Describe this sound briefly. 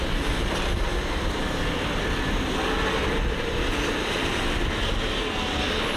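Doosan DX225LC excavator's diesel engine running steadily as the machine swings and digs, with a faint wavering whine and a few sharp clanks.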